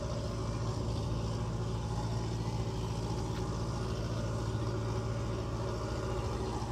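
Engine of an irrigation water pump running steadily at constant speed, pumping water up from the river: an even, unchanging low drone.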